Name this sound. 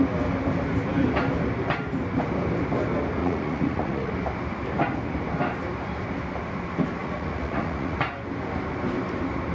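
passenger train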